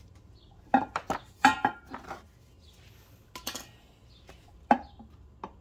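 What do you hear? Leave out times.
Light metal clinks and clicks of a snap ring and snap-ring pliers being worked into the groove of a U-joint bearing cap on a drive shaft. Scattered single clinks, some ringing briefly.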